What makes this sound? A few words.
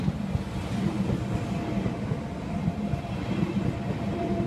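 train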